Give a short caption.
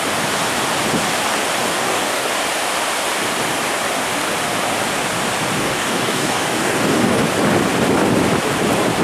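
Steady wash of sea surf breaking on a sandy beach.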